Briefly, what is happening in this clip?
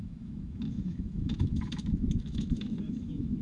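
Low, steady rumble of wind on the microphone on an open boat.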